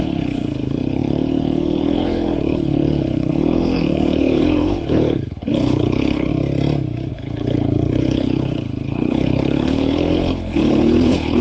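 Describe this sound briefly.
Enduro dirt bike engine revving up and down under riding load, with a few sharp knocks and rattles from the bike over rough ground.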